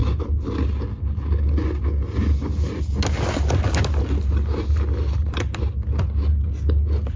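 A person biting and chewing a crunchy Gullon sugar-free chocolate chip biscuit close to the microphone: irregular crisp crunches, with a louder cluster about three seconds in.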